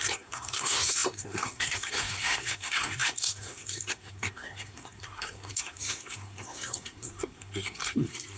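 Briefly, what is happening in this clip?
Close-up eating sounds of someone eating fried chicken with their fingers: chewing, lip smacks and small scattered clicks.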